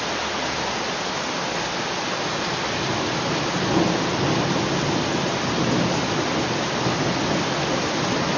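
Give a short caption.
Steady hiss of rain falling.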